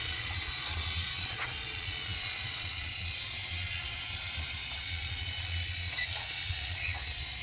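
Remote-control quadcopter drone flying, its propellers giving a steady high-pitched whine, with wind rumbling on the microphone.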